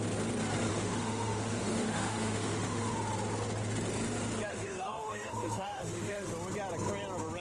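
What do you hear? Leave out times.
The lowboy trailer's onboard engine runs steadily.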